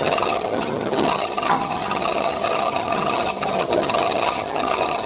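An engine idling steadily, with scraping and rattling of hand work on the overturned dump truck's metal chassis and one sharp knock a little under two seconds in.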